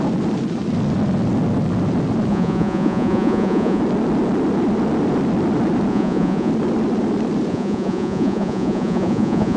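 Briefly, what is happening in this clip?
Loud, steady, low rumbling noise with no clear pitch, a dense roar like a large fire or a heavy engine drone.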